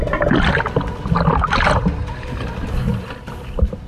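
Sea water sloshing and gurgling in irregular bursts, fading away near the end.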